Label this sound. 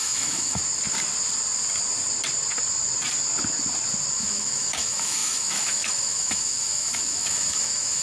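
insects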